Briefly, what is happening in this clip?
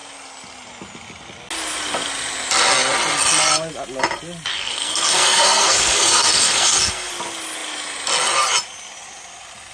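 Electric angle grinder with an abrasive disc grinding the steel of a rusty cleaver blade: a motor whine under a harsh grinding hiss, in several stretches cut off abruptly, the whine dipping and recovering as the disc is pressed into the steel.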